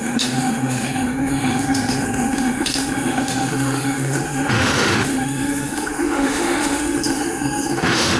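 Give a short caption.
Water running from a tap into a sink.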